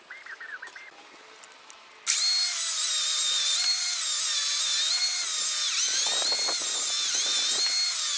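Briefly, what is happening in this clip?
Makita DUC353 36V cordless chainsaw running in bursts as it cuts discs off a log.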